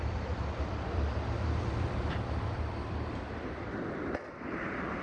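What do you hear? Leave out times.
A heavy diesel engine running at a steady idle, a constant low hum.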